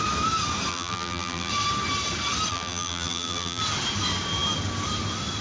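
Coal hopper cars of a freight train rolling past on curved track: a steady low rumble of the wheels on the rails, with a wavering high-pitched squeal of steel wheels against the rail running over it.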